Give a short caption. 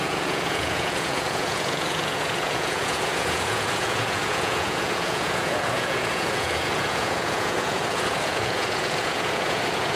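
Steady roar of surf and wind at a river mouth, with a faint engine drone from the fishing boats underneath.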